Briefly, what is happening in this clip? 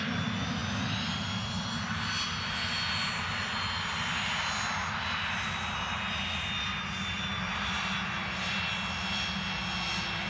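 Twin Williams International FJ44-4A turbofans of a Pilatus PC-24 business jet running on the runway.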